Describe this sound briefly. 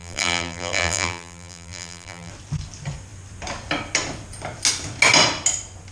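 Metal tools and a metal equipment stand being handled: irregular metallic clanks and rattles.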